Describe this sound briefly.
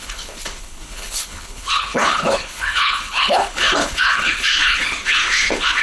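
Cavachon puppies yapping and whining as they play.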